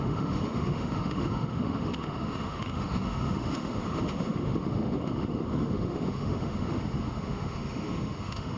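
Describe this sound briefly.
Wind buffeting and road rumble on a handlebar-mounted GoPro Hero 2 as a bicycle rides through city traffic.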